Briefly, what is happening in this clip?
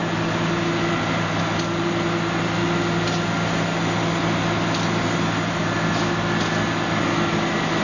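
Diesel engine of a truck-mounted crane running steadily under load while hoisting, its pitch shifting slightly a few times, with scattered sharp metallic knocks.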